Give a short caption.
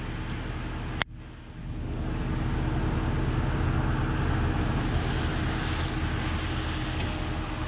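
Heavy-equipment diesel engine running steadily, close and loud.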